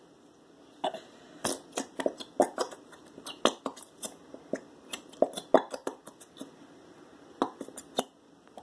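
Plastic glitter glue bottles squeezed upside down, giving a run of irregular sharp pops and clicks as the thick glue is forced out. It starts about a second in.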